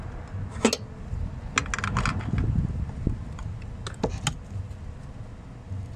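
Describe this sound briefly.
Hands working rubber vacuum hoses and a spring hose clamp onto a new EVAP purge valve in an engine bay.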